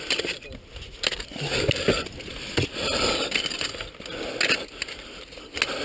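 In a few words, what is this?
ice axe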